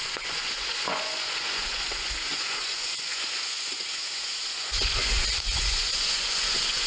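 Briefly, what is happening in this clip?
Giant freshwater prawns frying in hot mustard oil in a wok, sizzling steadily.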